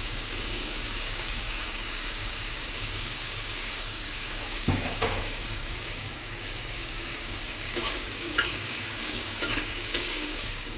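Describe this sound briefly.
Potato cubes frying in oil in an aluminium pot, a steady sizzle.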